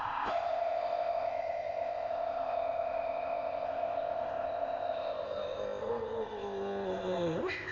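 Football commentator's drawn-out goal cry, a long "Goool!" held on one high pitch for about four seconds, then sliding down in pitch until it breaks off near the end.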